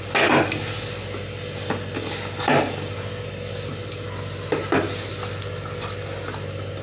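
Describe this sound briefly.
Stainless steel bowl knocking and scraping on a stone counter as wheat-flour dough is kneaded by hand in it: irregular knocks.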